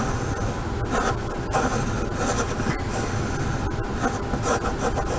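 Pencil lead scratching across paper in a few drawn strokes, over a steady background hiss.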